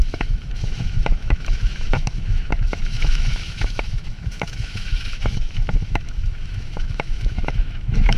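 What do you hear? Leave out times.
Mountain bike ridden along a muddy dirt trail: a steady low rumble from the tyres on the ground with many rattles and knocks from the bike.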